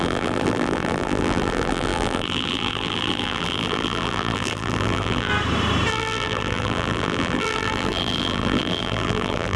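Street traffic noise with vehicle horns honking several times, short toots over a steady rumble of engines and voices.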